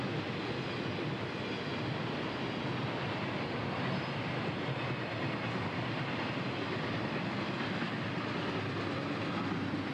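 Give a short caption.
Double-stack container train passing, its well cars' wheels running steadily over the rails.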